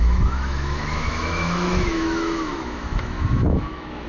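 A car passing on the street, with low engine tones and a whine that rises in pitch, holds and then falls away. A brief low thump comes near the end.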